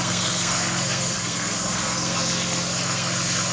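Steady low droning hum with a constant hiss over it, unchanging throughout.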